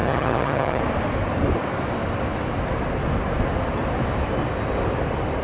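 Jet airliner engines, a steady, loud roar without breaks.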